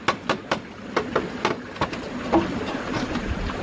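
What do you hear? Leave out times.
Sharp taps of a hard tool striking green bamboo as a bamboo table frame is fitted together.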